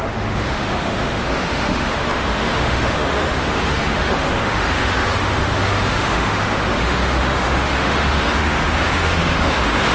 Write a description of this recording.
Bulevardul geberal Gheorghe Magheru, walking to Calea Victoriei